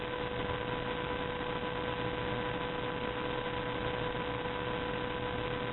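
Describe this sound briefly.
A steady electrical hum, a constant pitched tone with overtones, over an even hiss. It does not change, and no handling sounds stand out.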